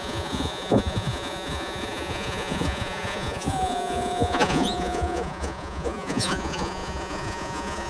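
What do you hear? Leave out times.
Motor-driven hydraulic pump of a truck's wing-body box running with a steady whine as the side wing moves.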